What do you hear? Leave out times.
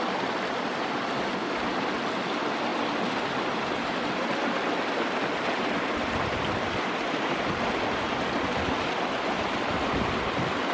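Small creek running fast over its shallow bed between snow banks, its water splashing and foaming in a steady rush.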